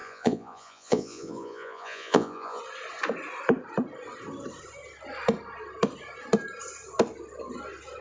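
Cleaver chopping through a threadfin fish onto a thick wooden chopping block: about a dozen sharp, unevenly spaced knocks.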